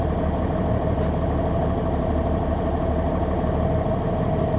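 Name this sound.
bus engine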